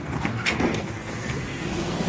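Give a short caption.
Automated side-loader garbage truck's engine running.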